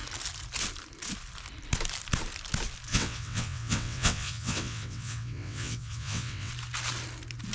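Dry leaves and brush rustling and crackling, with three sharp snaps about two to two and a half seconds in, over a steady low hum.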